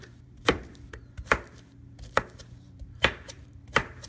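Chef's knife chopping pineapple into chunks on a plastic cutting board: about five sharp knocks of the blade through the fruit onto the board, a little under a second apart.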